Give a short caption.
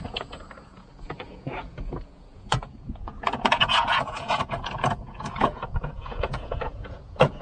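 Hands feeding USB cables behind a car's plastic dashboard trim toward the glove box.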